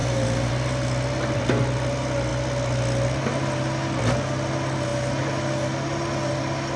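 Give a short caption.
Kobelco SK03 excavator's diesel engine running at a steady speed while the machine works, with a steady whining tone over the engine and a few brief knocks and clanks here and there.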